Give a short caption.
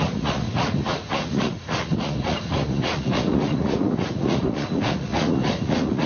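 Bagnall 0-6-0 saddle tank steam locomotive, built 1954, working a train of hopper wagons.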